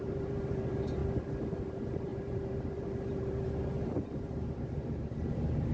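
Ship's diesel engine running steadily on a river vessel: a low, even drone with a steady hum above it.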